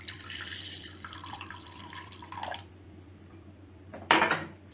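Milk pouring from a glass into a ceramic bowl, a steady splashing trickle that stops about three seconds in. A short, louder knock follows a little after four seconds.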